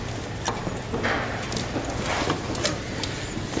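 Light metallic clicks and a short scrape as brake pads are worked out of a disc-brake caliper bracket by hand.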